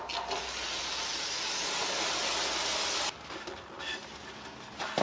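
A steady pressurised spray hiss lasting about three seconds, cutting off suddenly, followed by light handling noise and a short knock near the end.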